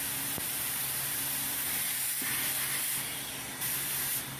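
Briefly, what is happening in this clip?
Compressed-air paint spray gun hissing as it lays white paint on a car body.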